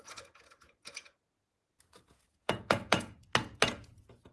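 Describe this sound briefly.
Small metal parts of an old rusted soldering iron clicking and knocking as they are worked loose by hand.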